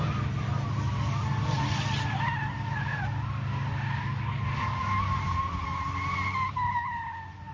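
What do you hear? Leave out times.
Mercedes-Benz S600 drifting, its rear tyres squealing in a long, wavering slide over the low run of its V12 engine.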